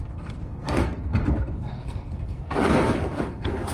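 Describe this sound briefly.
A couple of light knocks.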